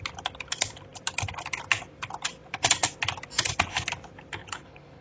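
Typing on a computer keyboard: a quick, irregular run of key clicks that stops about three and a half seconds in.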